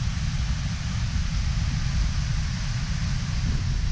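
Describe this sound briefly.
Loud, steady rush of a tall waterfall, an even roar with a heavy low rumble.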